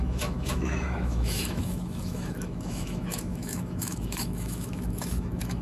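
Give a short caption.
Fillet knife scraping and ticking along a walleye's backbone and rib bones as the fillet is cut away, with many small irregular clicks, over a faint steady low hum.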